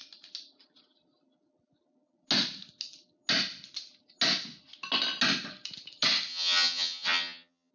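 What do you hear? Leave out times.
Forged tomahawk chopping into a wooden 2x4.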